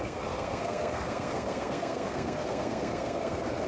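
An engine running steadily at idle, a constant hum with no change in pitch.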